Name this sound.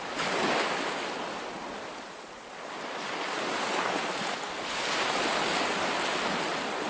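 wind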